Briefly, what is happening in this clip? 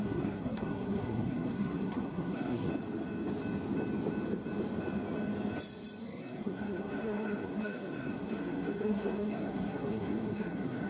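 Double-stack intermodal freight train rolling past at a grade crossing: a steady loud rumble and clatter of the wheels on the rails.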